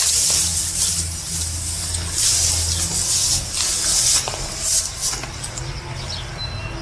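Rustling and brushing of long grass and weeds as someone walks through them, with irregular soft rustles over a steady low rumble.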